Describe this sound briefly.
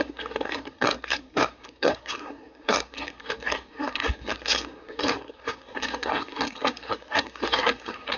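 Close-miked chewing of a mouthful of gimbap: irregular wet mouth clicks, smacks and soft crunches.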